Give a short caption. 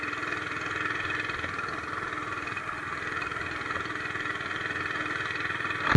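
Monster Moto 80cc mini bike's small four-stroke engine running steadily while it is ridden, its pitch changing little. Several sharp knocks stand out above it.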